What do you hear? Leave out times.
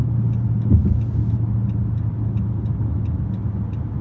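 Car cabin noise while cruising on a freeway.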